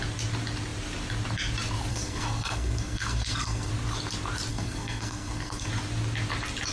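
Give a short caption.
Close-up biting and chewing of hard-frozen ice cream bars on sticks: irregular sharp crunches and cracks as the frozen bar breaks between the teeth, a few much louder bites among them. A steady low hum lies under it.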